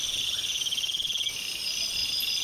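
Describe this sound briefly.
A faint chorus of crickets and other insects, several high-pitched songs overlapping.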